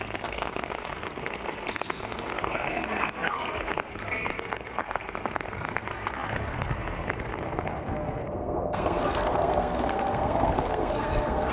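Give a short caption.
Football match sounds in the rain: voices calling out across the pitch over a steady hiss of rain.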